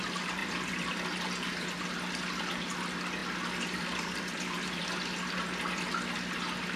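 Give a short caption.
Aquarium water bubbling and trickling steadily, with a constant low hum from the tank's pump.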